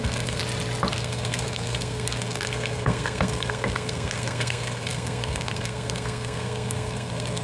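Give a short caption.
Chopped bacon frying in a pan, a steady sizzle with scattered sharp pops of fat.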